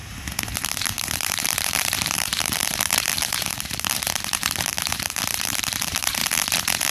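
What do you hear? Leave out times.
Ground fountain firework spraying sparks.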